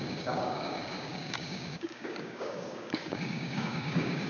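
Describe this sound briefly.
Indistinct voices in a room, with a few sharp knocks and thumps.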